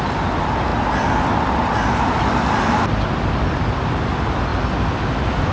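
Steady outdoor town background noise with a low rumble of road traffic. Its hiss changes abruptly about two and a half seconds in.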